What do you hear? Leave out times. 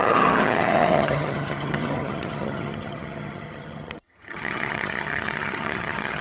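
A lifted Jeep Wrangler driving past close by.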